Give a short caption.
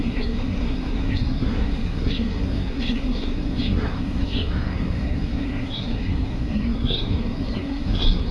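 Small birds chirping: many short high notes, some sweeping down in pitch, over a steady low hum and outdoor rumble.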